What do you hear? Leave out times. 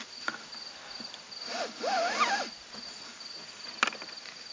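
Night ambience of a steady, high-pitched insect trill with scattered faint clicks.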